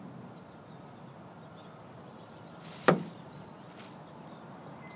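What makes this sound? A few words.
knock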